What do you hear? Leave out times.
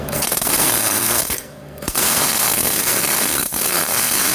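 Wire-feed (MIG) welder arc welding a rolled steel ring to a steel base plate. A steady low hum with a few light clinks.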